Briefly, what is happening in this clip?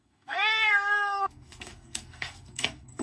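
Domestic cat meowing over and over in long drawn-out bouts, five in all, each made of a few rising-and-falling meows.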